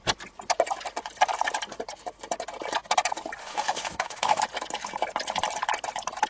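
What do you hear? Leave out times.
Dry ground spice mix being swirled and worked around in a small stainless-steel bowl.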